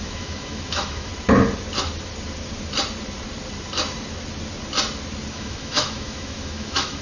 5min-kleinerRaum-lauteUhr
5 minutes in a small room within a load clock is ticking. Somewhere in the middle there is a soft crack.
watch, ticking, indoor, quiet, clock